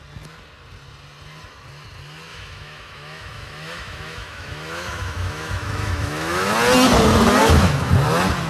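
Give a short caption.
Snowmobile engines idling and revving across several short clips, the pitch swooping up and down with each throttle blip and the sound changing abruptly at each cut.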